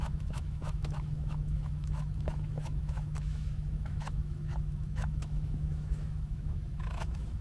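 A pocket knife scraping and trimming the stem of a cep (king bolete), then slicing through it, in short irregular crisp scrapes and clicks over a low steady hum.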